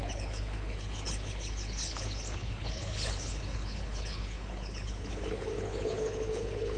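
Small birds chirping and twittering against steady low outdoor background noise. A steady mid-pitched hum joins about five and a half seconds in.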